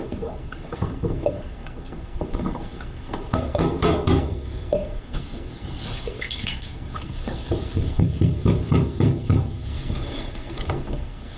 Montreal: Boul. St-Joseph, block (bathtub) - Boul. St-Joseph, 300 block (bathtub)
equipment used: Zoom H4
Playing with water, quite enjoyable variety of sounds within the plumbing system.